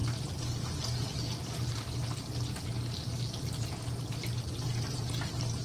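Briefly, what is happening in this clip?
Marinated chicken wings deep-frying in hot oil in a wok, sizzling steadily.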